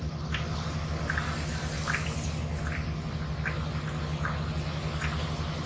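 Steady low drone of the Karnafuli Express ship's engines, with short high chirps coming about every half second to a second.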